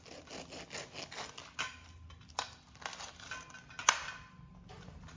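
Knife cutting through a crisp, deep-fried bread pakoda: a run of crunching crackles, with one sharp click about three and a half seconds in.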